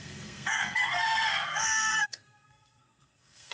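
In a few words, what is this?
rooster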